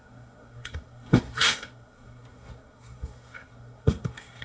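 Handling of an old portable radio's metal chassis on a workbench: a sharp knock about a second in, followed by a brief scraping rustle, and another knock near the end, over a steady low hum.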